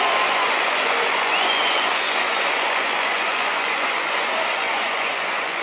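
Large audience applauding, a steady sound of many hands clapping that slowly dies down.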